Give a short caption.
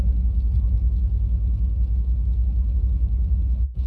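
Steady low hum picked up by an open microphone, with no speech.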